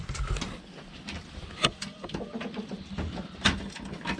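Knocks and rustling handling noise in a wooden chicken shed, with two sharp knocks standing out, about two seconds apart, and hens clucking faintly.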